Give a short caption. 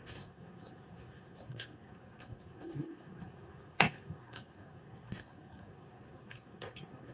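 Close-up mouth sounds of someone eating chowmein noodles.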